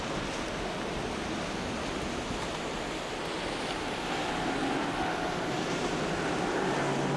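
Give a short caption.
Rushing, churning water from boat wakes and inlet chop, with wind buffeting the microphone and the hum of passing outboard motors underneath.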